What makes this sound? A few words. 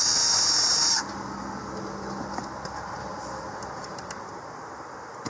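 drill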